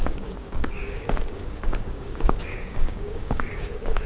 Sound effects > Human sounds and actions
Walking in city - 250607 06h03ish Albi Rue Timbal
Subject : Date YMD : 2025 06 07 (Saturday). Early morning. Time = Location : Albi 81000 Taarn Occitanie France. Hardware : Tascam FR-AV2, Rode NT5 with WS8 windshield. Had a pouch with the recorder, cables up my sleeve and mic in hand. Weather : Grey sky. Little to no wind, comfy temperature. Processing : Trimmed in Audacity. Other edits like filter, denoise etc… In the sound’s metadata. Notes : An early morning sound exploration trip. I heard a traffic light button a few days earlier and wanted to record it in a calmer environment.
2025, 81000, Albi, City, Early, Early-morning, footsteps, France, FR-AV2, hand-held, handheld, Mono, morning, NT5, Occitanie, Outdoor, Rode, Saturday, Single-mic-mono, Tarn, Tascam, urbain, walk, Walking, Wind-cover, WS8